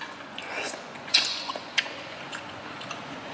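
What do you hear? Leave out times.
A person eating hot noodles: chewing and biting.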